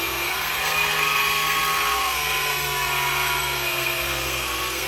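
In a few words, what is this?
rotary tool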